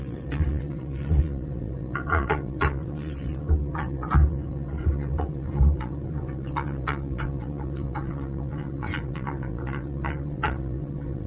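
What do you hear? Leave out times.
Scattered light clicks and knocks from hand-assembling a wooden flat-pack table: screws, a small hand tool and wooden parts being handled and turned.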